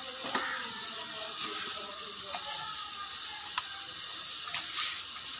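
Water splashing and sloshing as a motorcycle is washed by hand with a wet cloth and a bucket dipped into a basin, with a few small knocks.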